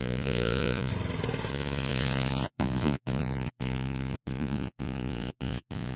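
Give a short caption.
Motorbike engine running steadily.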